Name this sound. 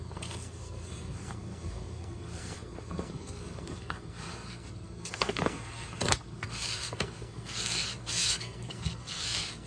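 paper rubbing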